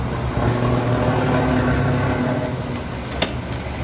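Mitsubishi Fuso FM215 truck's 6D14 inline-six diesel engine running as the truck gets under way, a steady engine note that swells about half a second in and eases off before three seconds. A single sharp click comes near the end.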